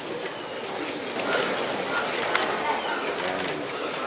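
Crowd murmur of many onlookers talking at once, with a few light clicks.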